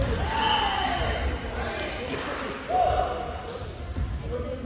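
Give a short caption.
Indoor volleyball rally on a hardwood court: the ball is struck and hits with sharp knocks.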